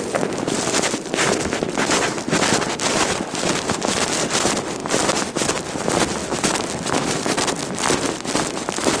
Poznan, Piatkowo district, ul. Mateckiego - forgoten phone
forgot the phone was still in recording mode and left it in the pocket. mic rubs against the fabric and picks up all kinds of rustle. sounds from outside of the pocket heavily distorted. walking across the corridor, opening door.
Polska, European Union, 4 January 2013